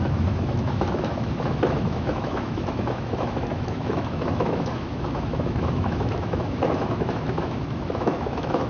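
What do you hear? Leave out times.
Rain falling on wet brick pavers.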